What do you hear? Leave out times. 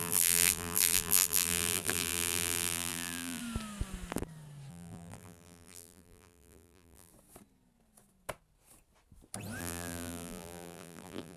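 Numatic NRV 200 vacuum cleaner motor running.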